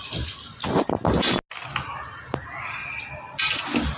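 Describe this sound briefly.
Clear plastic toy packaging crinkling and clicking as it is handled, with small die-cast Hot Wheels cars knocked and set down on a glass tabletop: a scatter of short clicks and rustles.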